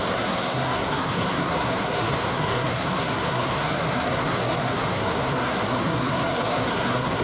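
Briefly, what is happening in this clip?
Heavy surf breaking and washing ashore: a steady, unbroken noise heaviest in the low rumble.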